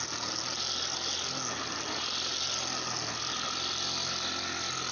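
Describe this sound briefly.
Petrol brush cutter running steadily at high speed, its nylon line head cutting through grass.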